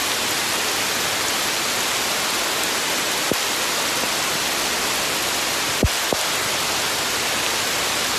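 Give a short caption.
Steady rain falling on the leaves of the woodland trees, an even hiss.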